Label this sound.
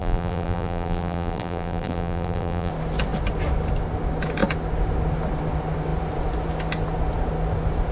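machine hum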